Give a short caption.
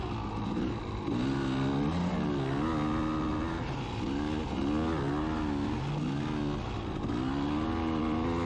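Dirt bike engine riding over sand dunes, its revs rising and falling again and again as the throttle is worked.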